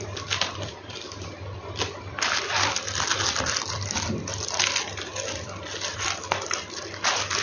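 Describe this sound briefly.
Metallic foil gift-wrapping paper crinkling in irregular bursts as it is handled and folded around a box.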